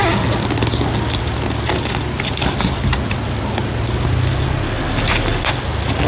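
Soft mesh pet carrier with a kitten inside being handled: light rustling and scattered small clicks, with one sharper click about five seconds in, over a steady low hum.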